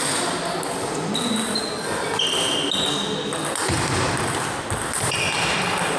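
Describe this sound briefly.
Plastic 40+ table tennis balls being struck back and forth in a rally: quick, irregular clicks off rackets and the table, some with a short high ping. Balls from other tables in the hall click in among them.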